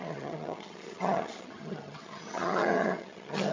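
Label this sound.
dog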